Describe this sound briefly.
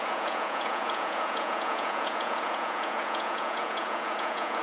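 Diesel locomotive engine running steadily at idle: a loud, even drone with several held tones and a fast metallic clatter over it.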